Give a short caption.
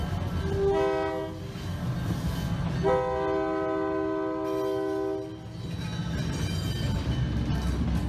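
Diesel switcher locomotive sounding its air horn in the grade-crossing pattern, long, long, short, long, as it pulls a passenger train out.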